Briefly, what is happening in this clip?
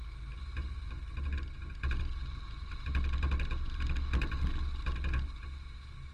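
Car driving along a loose gravel road: engine running under a heavy rumble of tyres on gravel.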